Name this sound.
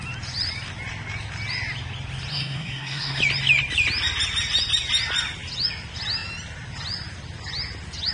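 bird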